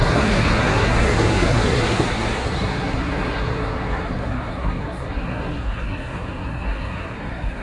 Taipei EXPO Park - First Full Moon Festival
First Full Moon Festival, Walking through the park, Many tourists, Aircraft flying through, Traffic Sound
Binaural recordings, Please turn up the volume a little
Zoom H4n+ Soundman OKM II
Zhongshan District, Taipei City, Taiwan, 16 February 2014